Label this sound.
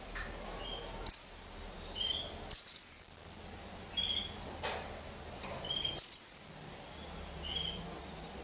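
canary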